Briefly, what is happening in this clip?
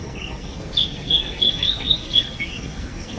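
Impala alarm calls.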